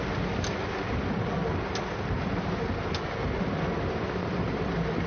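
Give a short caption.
Heavy rain falling on a car's roof and windscreen, heard from inside the cabin as a steady hiss over the low hum of the car's engine, with a few sharp ticks of single drops.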